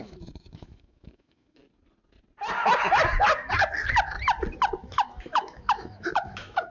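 A woman laughing hard, a quick run of high ha-ha sounds at about three a second, beginning a little over two seconds in.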